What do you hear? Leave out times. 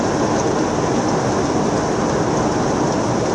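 Heavy thunderstorm rain pouring down steadily through trees, an even hiss without thunder.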